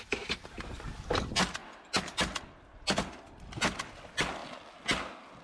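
Handling noise close to the camera's microphone: a dozen or so sharp, irregular knocks and cracks with rustling between them, as a hand and sleeve work right by the camera.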